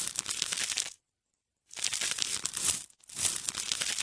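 Crackly, crinkling scraping noise, dense with tiny clicks, heard in three bursts of about a second each with short silent gaps between. It is the sound of a knife scraping growths off the foot.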